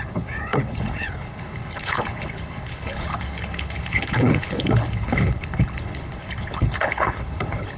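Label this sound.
kayak paddle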